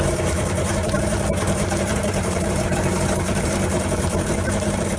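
Outboard motor running steadily, its exhaust piped from the lower unit through stovepipe into a water-filled bucket that muffles it.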